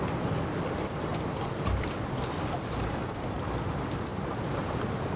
La Rosière, Saint-Fromond, France - The storks of the Chateau de la Rivière
Rather difficult weather conditions and hard to approach damsels but above all a very good time to observe these peaceful storks in their nests on the remains of the Chateau de la Rivière.
Mono.
An old AKG C568EB.
TAscam DR100MK3.
France métropolitaine, France, 2 April 2021, 17:00